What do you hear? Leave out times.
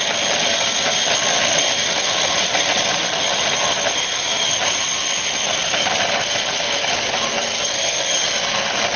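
Angle grinder grinding the bevel on a steel pipe end, running steadily under load with a constant high whine over the grinding hiss. This is manual bevelling of the pipe edge in preparation for welding.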